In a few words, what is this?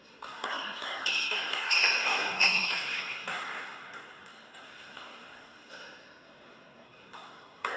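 table tennis ball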